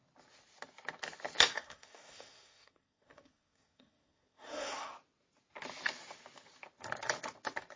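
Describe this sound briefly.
Pencil scratching out straight lines on paper along a drafting machine's plastic ruler, in several short strokes, with sharp clicks and knocks as the rulers are moved and set between strokes.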